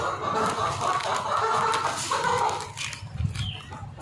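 Chickens clucking in a run of short, irregular calls that fade in the last second or so.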